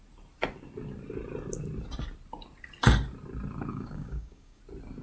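A cat purring close by in low, rough stretches of about a second each, broken by short pauses. Two sharp knocks come about half a second in and about three seconds in; the second is the loudest sound.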